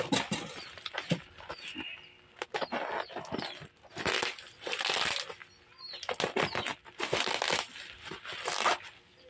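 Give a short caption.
Plastic courier pouch and bubble wrap crinkling and rustling in irregular bursts as the pouch is cut and torn open with scissors.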